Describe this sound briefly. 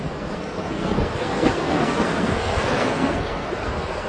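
Black Sea surf washing and breaking among the boulders of a rocky shore: a continuous rush of water that swells and eases with each wave.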